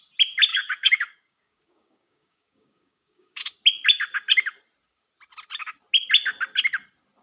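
Bulbul singing three short phrases of rapid, warbled notes, a couple of seconds apart.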